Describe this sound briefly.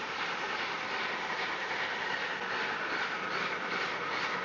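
Mallet steam locomotive E211 approaching with its exhaust chuffing in an even beat that grows louder and quicker.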